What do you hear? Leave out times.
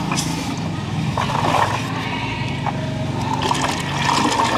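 A hand sweeping and splashing through shallow murky water.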